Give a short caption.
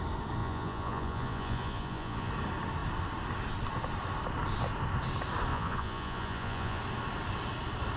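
Paint spray booth airflow rushing steadily.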